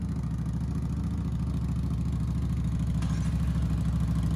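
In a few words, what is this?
motorcycle engine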